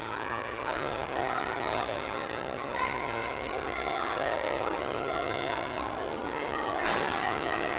Palace of children and youth, Dnipro, Ukraine - Palace of children and youth [Dnipro]
Dnipropetrovsk Oblast, Ukraine, 28 May 2017, ~17:00